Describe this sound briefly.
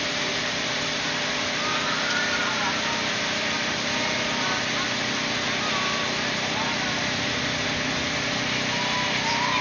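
Parade vehicles' engines running steadily, a fire engine and a pickup towing a float among them.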